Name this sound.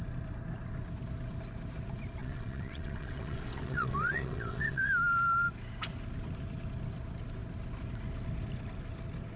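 boat motor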